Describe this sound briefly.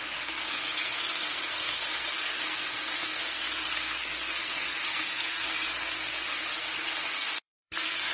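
Diced chicken breast sizzling and simmering in a pan of tomato and turmeric gravy: a steady hiss with a low hum underneath.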